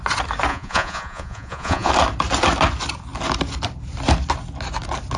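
Clear plastic clamshell container being handled, crinkling, with irregular sharp clicks and snaps of the thin plastic.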